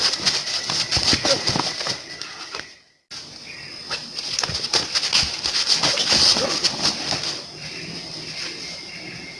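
Sharp slaps and knocks of hands and forearms striking arms and bodies, with bare feet scuffing on a dirt path, as two silat fighters trade blows. Short grunts come from the fighters, over a steady high insect buzz. The sound breaks off briefly about two and a half seconds in.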